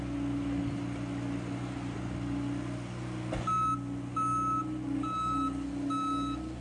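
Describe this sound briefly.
Diesel engines of a John Deere compact track loader and a mini excavator running steadily.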